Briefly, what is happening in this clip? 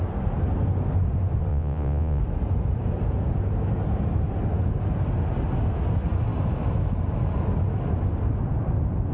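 A car driving at a steady speed: a continuous low rumble of engine and tyre noise on the road.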